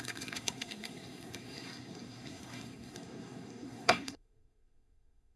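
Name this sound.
ice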